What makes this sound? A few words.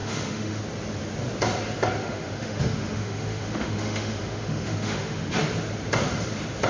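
knocks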